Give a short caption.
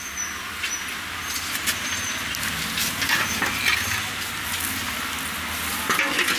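Soil being shovelled and spread into a layer.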